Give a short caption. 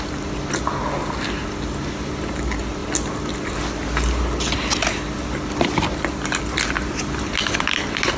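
Chewing a bite of McDonald's Filet-O-Fish close to the microphone.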